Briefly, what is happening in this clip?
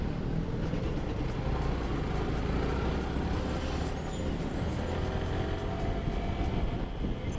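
Yamaha motorcycle riding through city traffic: its engine running steadily under way, mixed with road and wind noise and the engine of a bus close alongside, the engine note rising gently a few times.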